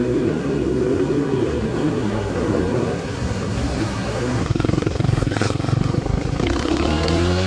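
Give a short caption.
Small engine of a homemade cardboard-bodied airplane go-kart running as it drives along the street.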